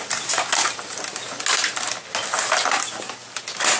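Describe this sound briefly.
Screwdriver working screws out of a vacuum cleaner's plastic housing: scattered small clicks, scrapes and rattles of screw and plastic.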